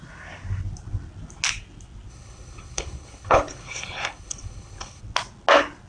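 Whiteboard marker tapping and rubbing on a whiteboard as a word is wiped off and written again: a few short scratchy rubs and about half a dozen sharp clicks.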